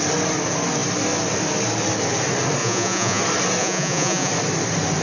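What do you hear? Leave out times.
A pack of dirt-track sport modified race cars running at racing speed, their V8 engines revving together as the cars circle the oval and pass close by, loud and steady throughout.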